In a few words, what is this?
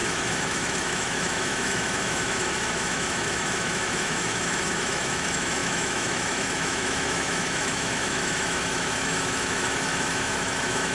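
car engine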